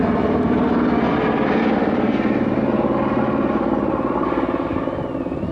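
Firefighting helicopter flying with a water bucket slung beneath it, its rotor chopping steadily. Loud at first, it grows fainter over the last few seconds as it moves off toward the valley floor.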